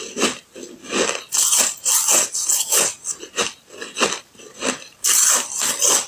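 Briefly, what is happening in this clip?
Close-up chewing and crunching of compacted ice, a bun-shaped block pressed and frozen without any added water. A dense, irregular run of crisp crunches with a few short pauses.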